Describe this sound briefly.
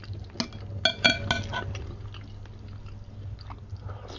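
Close-up eating sounds of a man working through a meatball and noodle soup: chewing, wet mouth noises and scattered short clicks of chopsticks and a spoon against a glass bowl, over a steady low hum.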